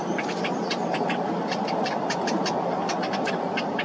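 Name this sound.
bird chicks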